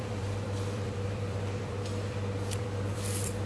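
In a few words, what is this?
hum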